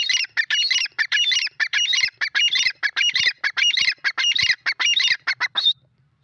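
Grey francolin calling: a loud, fast run of repeated notes that stops about five and a half seconds in, followed by one more note just before the end.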